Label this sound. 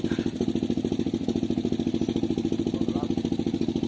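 boat engine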